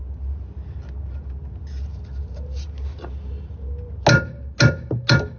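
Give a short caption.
Hammer blows on the steel neck of a Westfalia detachable tow bar.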